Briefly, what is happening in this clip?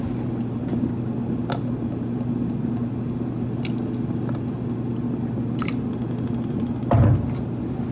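Lemon juice being measured from a bottle into a metal measuring cup and added to a pot of stew: faint clicks from handling the bottle and cup over a steady low hum.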